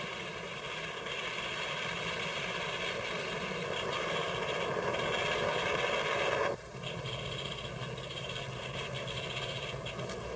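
Machinery of an early 1960s computer room running: a steady mechanical whir that grows louder, then changes abruptly about six and a half seconds in to a steadier hum with a low drone.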